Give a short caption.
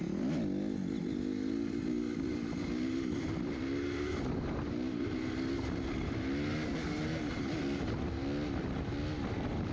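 Honda CRF250R's four-stroke single-cylinder engine revving hard while pulling wheelies on the road, its pitch climbing and dropping again and again as the throttle is worked and gears change.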